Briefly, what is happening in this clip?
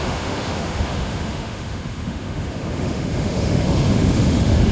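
Ocean surf breaking and washing up a sandy beach.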